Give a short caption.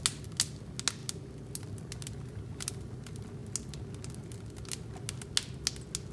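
Wood fire crackling and popping: irregular sharp snaps over a steady low rumble.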